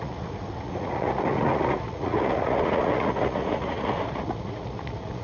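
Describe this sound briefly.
A vehicle engine idling with a steady low hum, under footsteps and rustling in dry leaves and grass.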